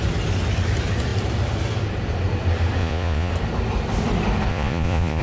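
Steady low rumble that rises and falls slightly, with a faint hiss above it and a few faint clicks.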